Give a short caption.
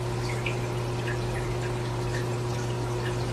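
Aquarium water gurgling and dripping: small irregular plinks and drips at the water surface over a steady low hum.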